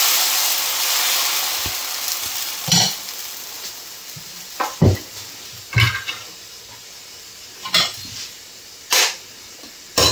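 Sizzling on a hot dosa pan that fades over the first few seconds, then a string of about eight sharp knocks and clinks of kitchen utensils against the pan.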